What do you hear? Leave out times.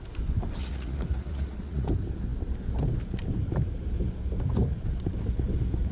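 Wind buffeting the microphone over water lapping against a small boat's hull, with scattered sharp clicks and knocks.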